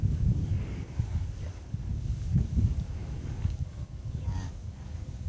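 Heifer making low, soft calls over her newborn calf, with a brief higher-pitched call about two-thirds of the way through.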